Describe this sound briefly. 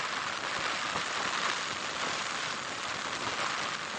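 Rough sea surf breaking and washing over a rocky shore: a loud, continuous rush of white water that swells as each wave breaks.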